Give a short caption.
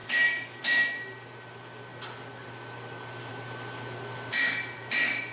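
Seven hand-hammer blows on red-hot steel bar on an anvil, each with a short metallic ring.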